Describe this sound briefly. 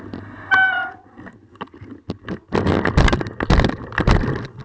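A bicycle's handlebar-mounted camera picks up loud, irregular knocks and rumbles as the bike turns and moves off through snow.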